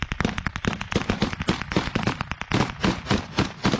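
Close-range rifle fire in a firefight: a dense run of rapid shots from several rifles overlapping, several a second, with the loudest, evenly spaced shots in the second half from an AR-style rifle right at the microphone.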